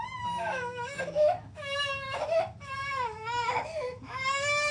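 A 14-month-old girl crying in a string of wavering wails with short breaths between them. She is upset by sound newly introduced through her just-activated bilateral cochlear implants, and tired.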